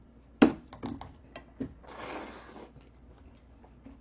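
Jjapagetti noodles slurped up in one hissing slurp about two seconds in, with a sharp click just before it and smaller wet clicks of mouth and utensils while eating.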